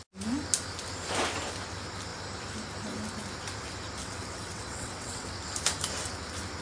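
Steady background hiss and faint low hum, broken by a few faint clicks and a short rustle about a second in.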